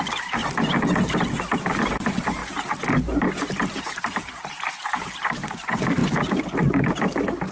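Fast-forwarded audio of a tandem kayak being paddled: paddle strokes and splashing water run together into a quick, dense patter, with garbled sped-up voices mixed in.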